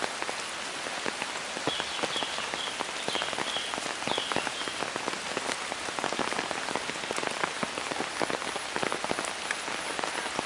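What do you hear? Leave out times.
Heavy rain falling on the surface of flooded creek water: a dense, steady patter of drops.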